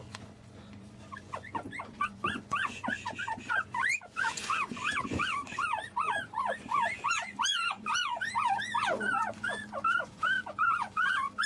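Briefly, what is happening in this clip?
Month-old Biewer Yorkshire terrier puppies whimpering and squeaking: many short, high cries that rise and fall in pitch, one after another.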